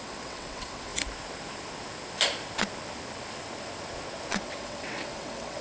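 A few sharp clicks and knocks of a door latch and door being handled, as the door to a toilet room is opened. Two of them are loud and sharp, about a second and three quarters apart.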